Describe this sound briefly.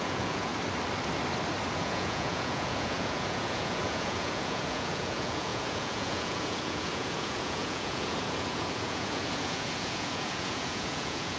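Muddy floodwater of a creek swollen by heavy rain rushing and spilling over its bank, a steady churning rush of water.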